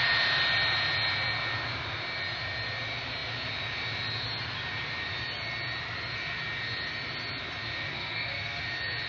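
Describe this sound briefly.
Twin-engine Boeing 757-300 jet airliner on its takeoff run, engines at takeoff thrust: a loud, steady jet noise with a high engine whine on top.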